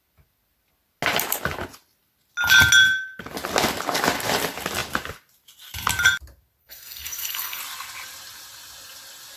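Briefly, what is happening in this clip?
Kitchen tap running into a glass tumbler in a stainless steel sink: short bursts of splashing.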